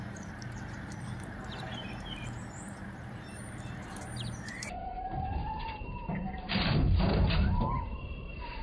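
Squirrels scuffling on a window ledge: a short burst of loud thumping and scrabbling about six and a half seconds in as one squirrel rushes in and chases another off, with a few faint chirps just before it.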